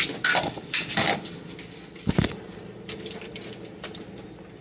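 Handling noise from a handheld phone: rustling and scuffing in the first second or so, then one sharp knock about two and a half seconds in, followed by a few faint ticks.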